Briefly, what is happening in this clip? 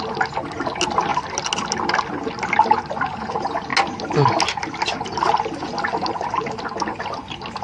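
Water trickling out of an electric water heater's tank through its opened drain, the tank being emptied before its leaking heating element is replaced.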